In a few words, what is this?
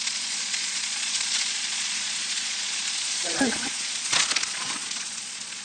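frying pan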